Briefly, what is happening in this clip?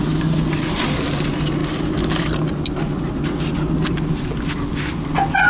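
A steady low machine hum, with light clicks and rustles of metal tongs and aluminium foil as fish is lifted off a smoker grate onto a cutting board.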